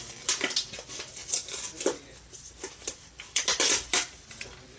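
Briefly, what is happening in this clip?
Clear plastic toy packaging crinkling and crackling as it is handled and pulled open, in irregular bursts.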